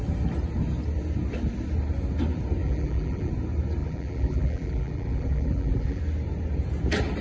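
Low steady rumble of heavy diesel machinery, a compact tracked excavator and a crane grab working bulk cargo, with a few faint clanks and one sharp knock near the end.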